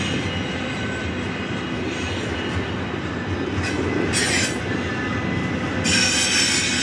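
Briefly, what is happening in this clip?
Double-stack intermodal freight train rolling past close by.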